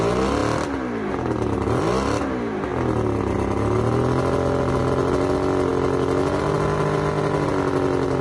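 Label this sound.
outboard motor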